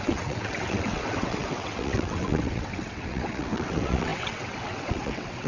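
Wind buffeting the microphone over the steady wash of shallow sea water and small waves around wading legs.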